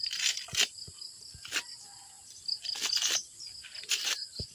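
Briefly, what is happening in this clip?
Insects chirring steadily in an even, high-pitched pulse, over scattered sharp knocks, crunches and scrapes from hands handling food.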